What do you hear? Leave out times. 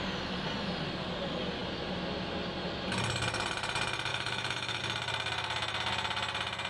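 Vertical milling machine's 1.5-inch end mill cutting across the cast-iron flange ears of a Dodge Cummins exhaust manifold, taking a 20-thousandths skim cut under power feed: a loud, steady, rattling cutting noise over the running spindle.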